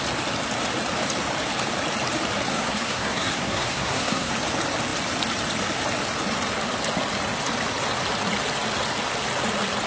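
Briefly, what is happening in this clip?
River water rushing steadily over rocks, with a few sharp clicks now and then.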